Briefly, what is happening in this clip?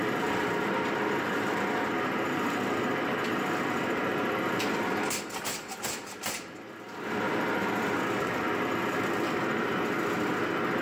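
Mechanical power hammer running and pounding a hot steel bar as it is drawn out: a fast, continuous clatter of blows.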